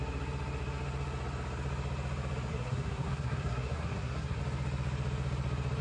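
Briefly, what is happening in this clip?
Kawasaki Z650RS's 649 cc parallel-twin engine idling steadily, with no revving.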